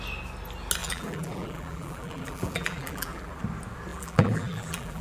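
A spoon clinking against a dish, six or so separate clicks with the loudest about four and a half seconds in, over a low steady hum.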